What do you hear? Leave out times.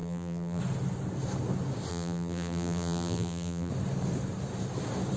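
A cutter's engine running steadily underway, a constant low drone, with water rushing along the hull and wind on the microphone.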